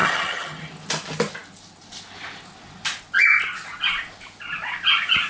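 Pet cockatiels calling: one loud squawk about three seconds in, followed by a quick run of short chirps. Near the start there is a brief rustle and a few light clicks.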